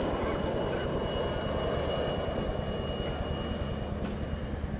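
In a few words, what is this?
engine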